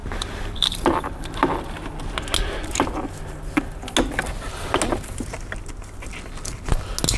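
Plastic wiring-harness connectors clicking and rattling in hand as an aftermarket radio harness adapter is plugged into the car's factory radio plugs: irregular small clicks, with a couple of sharper ones near the end.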